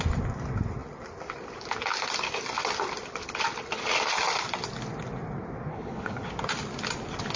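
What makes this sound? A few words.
broken glass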